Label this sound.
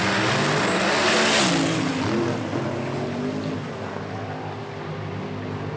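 drag race car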